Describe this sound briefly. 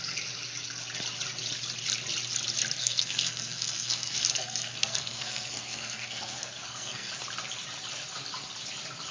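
Indoor stainless steel water wall running: a steady rush and splash of water falling down the panel into the stone-filled basin, with a low steady hum underneath.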